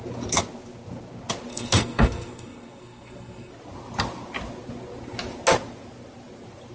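Irregular light clicks and knocks of a laptop motherboard and its plastic bottom case being handled and pried as the board is worked loose, the loudest a pair about two seconds in and a single click about five and a half seconds in, over a faint steady hum.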